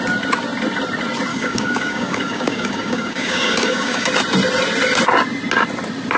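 A thin plastic bag rustling and packaged toiletries (plastic toothbrush blister packs, deodorant sticks) being handled and set down on a counter, with a handful of sharp plastic clacks in the second half.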